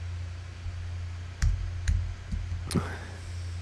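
A few faint computer mouse clicks, spaced about half a second apart, over a low steady hum.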